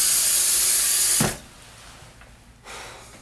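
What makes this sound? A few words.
water tap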